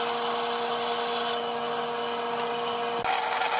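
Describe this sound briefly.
Bandsaw running with a steady hum while its blade cuts through a pine board. The sound changes abruptly several times.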